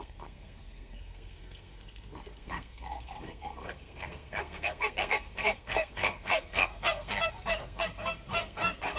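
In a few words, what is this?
birds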